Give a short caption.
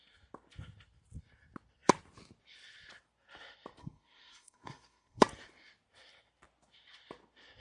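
Tennis ball struck by a racquet strung with Tourna Big Hitter Silver 7 Tour polyester string at 50 pounds, in a steady baseline rally.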